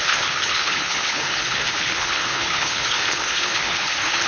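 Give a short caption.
Marinated chicken drumsticks frying in hot oil in a pan, sizzling steadily.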